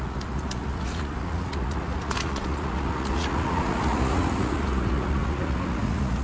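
Steady street traffic noise with a low rumble, and a few short clicks over it.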